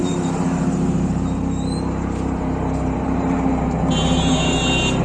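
Motor vehicle engine running steadily at constant speed, with a brief high shrill tone lasting about a second, about four seconds in.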